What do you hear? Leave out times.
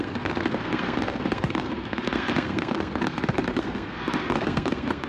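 Fireworks exploding in a dense, unbroken barrage: many rapid bangs and crackles overlapping throughout.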